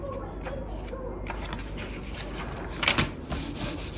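Pages of a thick paperback book being flipped and riffled by hand, a crisp paper rustle that grows louder about three seconds in.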